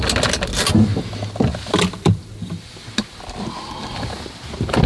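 A car key clicking as it is turned in the ignition and pulled out, switching the car off, with keys jangling and a run of sharp clicks in the first second. Scattered small clicks follow, then a louder clatter near the end.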